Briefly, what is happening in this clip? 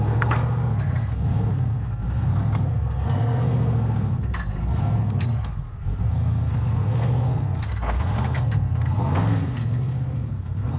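Off-road competition 4x4 truck engine running.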